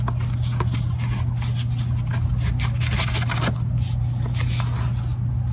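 Cardboard packaging being opened and handled by hand: the inner tray sliding out of its box, with a string of light scrapes, rustles and taps, busiest about two and a half to three and a half seconds in, and a foam sheet being rubbed. A steady low hum runs underneath.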